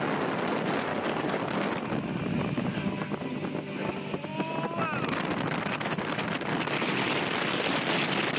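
Motorboat engine running steadily while towing a tube, with wind buffeting the microphone and rushing water; the hiss grows brighter about six and a half seconds in.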